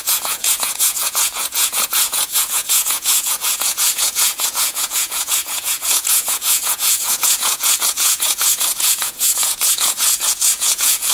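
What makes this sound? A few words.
toothbrush scrubbing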